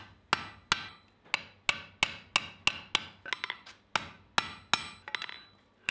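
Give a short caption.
Hand hammer forging red-hot angle iron on an anvil.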